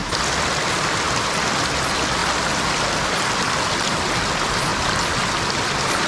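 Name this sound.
stream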